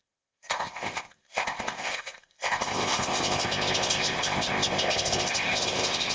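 Tomos two-stroke engine of a Robi-52 rotary tiller being started on a newly fitted Simson 16N3 carburettor whose air screw is not yet adjusted: it fires in a few short bursts that die out, then catches about two seconds in and keeps running steadily.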